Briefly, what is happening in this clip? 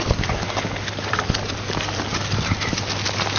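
Sheep eating feed pellets close up: irregular crunching and clicking as the pellets are chewed and nosed about.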